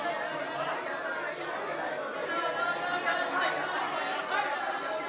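Many voices talking at once and overlapping, a low murmur of a congregation with no single voice standing out.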